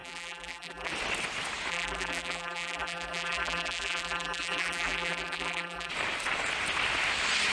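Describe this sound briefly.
Wind buffeting the microphone of a camera on a moving mountain bike, mixed with road noise. It builds and swells in gusts as the bike picks up speed.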